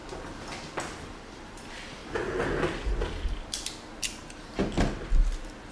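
Objects being handled on a tabletop out of view. A rustle starts about two seconds in and lasts about a second, a few sharp clicks follow, and a low knock near the end is the loudest sound.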